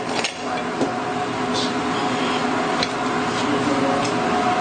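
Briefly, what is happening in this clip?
Commercial kitchen background: steady hum of running equipment.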